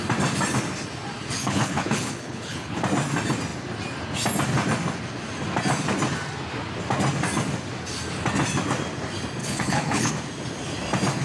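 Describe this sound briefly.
Freight train of covered hopper cars rolling past, steel wheels clacking over rail joints in a steady rhythm.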